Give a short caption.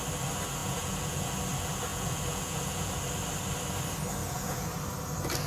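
Steady electric fan noise from a fume extractor running close to the soldering work.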